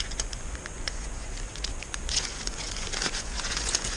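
Small sharp clicks and short bursts of rustling from hands handling gear and clothing, the rustles loudest about halfway through and near the end.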